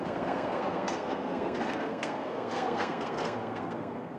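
Sectional garage door being raised by hand, its rollers rumbling and clattering along the steel tracks with scattered sharp clicks, fading out near the end as the door comes fully open.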